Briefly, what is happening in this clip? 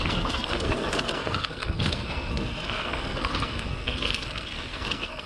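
Polygon Siskiu D5 mountain bike descending a dirt trail: wind noise on the microphone and tyres running over the ground, with frequent short knocks and rattles as the bike hits bumps.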